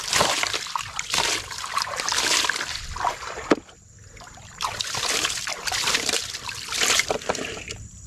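A hand scrubbing a plastic toy dump truck's tipper bed in shallow water, making repeated splashing, sloshing swishes, with a short pause about three and a half seconds in and quieter near the end.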